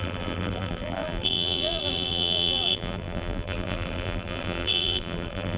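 Motorcycle on the move with steady engine and wind rumble. A vehicle horn sounds one long blast of about a second and a half, then a short toot near the end.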